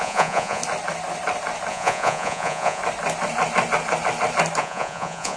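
Small USB-powered electric motor of a homemade cardboard model washing machine running, its drum turning with a cloth inside: a steady hum with a fast, regular knocking.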